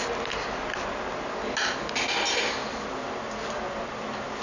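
A string of light clicks and clinks of hard objects being handled, the loudest cluster about one and a half to two and a half seconds in, over a steady hiss.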